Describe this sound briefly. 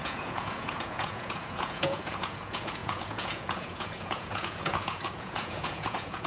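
Hooves of a pair of carriage horses clip-clopping steadily on a paved street as they pull a horse-drawn carriage at a walk.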